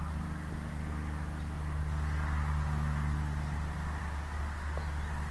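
Steady low machine hum made of several held low tones with a faint hiss over them, even in level throughout.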